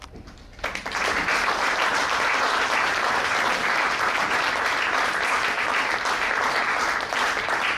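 A quiet moment, then audience applause breaking out about half a second in and carrying on steadily.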